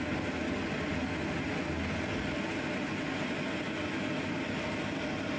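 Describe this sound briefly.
Handheld gas blowtorch burning with a loud, steady hiss and a low rumble as its flame is held on pressed smokeless charcoal briquettes to light them.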